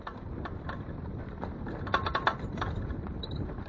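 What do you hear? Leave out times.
Mountain bike riding down a rough dirt and gravel trail, with wind rumbling on the microphone.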